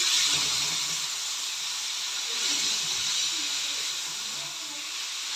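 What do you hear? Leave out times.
Chopped tomatoes and onions sizzling in hot oil in an aluminium pan as they are stirred.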